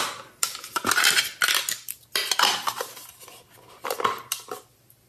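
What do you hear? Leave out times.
Close handling of plastic slime containers and a glass nail polish bottle.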